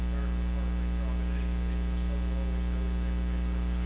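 Steady electrical mains hum in the microphone and sound system: a low, even buzz made of evenly spaced steady tones. A faint, distant voice wavers under it.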